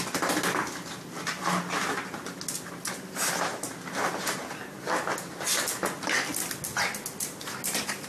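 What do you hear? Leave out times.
Wet toy poodle rolling and rubbing itself hard against a cloth bath mat on a tiled floor, drying itself after a bath.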